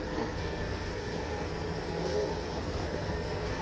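A heavy marine diesel engine or generator running steadily on board a vessel: a continuous, even mechanical rumble.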